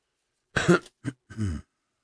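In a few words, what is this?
card pack wrapper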